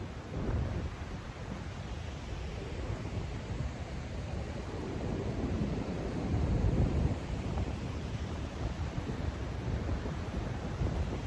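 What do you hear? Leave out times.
Steady roar of Iguaçu Falls, falling and churning water heard close to the cascades.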